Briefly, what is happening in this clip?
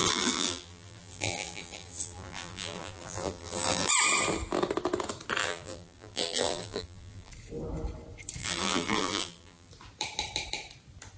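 Small plastic squeeze bottles and containers handled over a glass tray of glitter: a run of short rustles and taps.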